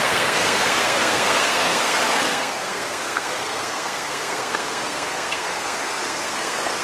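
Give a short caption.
Nachi Falls, a tall waterfall, as a steady rush of falling water.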